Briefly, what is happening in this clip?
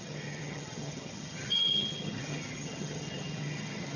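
Street traffic noise with two vehicle horn honks.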